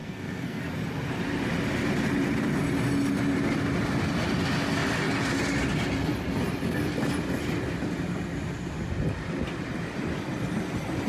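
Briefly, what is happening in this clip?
Heritage passenger train passing close by, led by a diesel locomotive: carriage wheels clattering over the rail joints and the train rumbling past.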